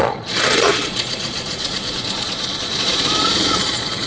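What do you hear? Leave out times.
JIN industrial single-needle lockstitch sewing machine running a seam through blouse fabric.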